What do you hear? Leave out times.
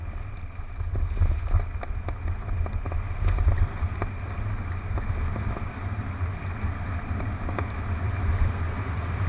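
Wind buffeting a helmet-mounted camera's microphone during a fast mountain-bike descent on a dirt trail, over the rumble of the tyres and the knocks and rattles of the bike on bumps.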